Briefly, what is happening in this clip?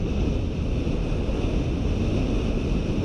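Steady wind rushing and buffeting over a GoPro's microphone during a fast downhill bicycle descent, a constant deep rumble with a steady higher hiss above it.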